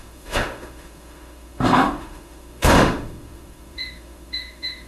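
Microwave oven door shut with a sharp clunk about three seconds in, after a few softer knocks, then a few short keypad beeps as the time is set.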